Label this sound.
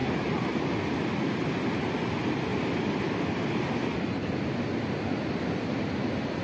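river rapids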